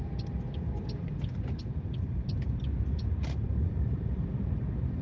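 Car cabin noise while driving: a steady low rumble from the engine and tyres on the road. Scattered light clicks run through it, with one stronger click about three seconds in.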